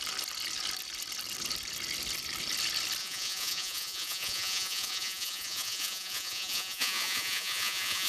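Steady hiss of a gas stove burner heating a karahi of cooking oil, getting louder about six and a half seconds in.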